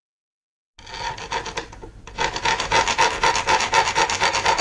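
Round hand file rasping back and forth in a bolt hole of a motorcycle-style seat base, in quick repeated strokes, starting about half a second in. The hole is being enlarged because the powder coating makes it too tight for the bolt to go in.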